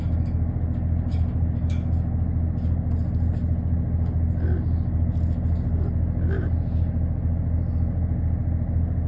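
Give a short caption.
A steady low machine-like hum throughout, with scattered short clicks and crunches of an Amazon parrot's beak picking up and cracking seeds.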